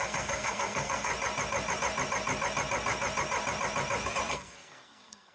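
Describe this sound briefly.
Three faint short beeps.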